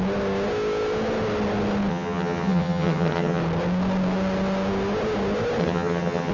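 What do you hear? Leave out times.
Folkrace car's engine heard from inside the cabin, running hard at high revs.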